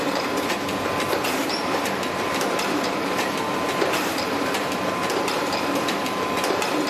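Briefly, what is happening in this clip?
Boleto automatic sea bream gutting machine running: a steady, dense mechanical clatter of many quick clicks and knocks, with a thin steady whine underneath.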